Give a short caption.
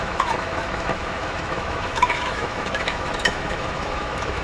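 Pork and vegetables sizzling steadily in a frying pan, with scattered clicks and scrapes of a metal spoon against a tin can as liver spread is scooped out into the pan.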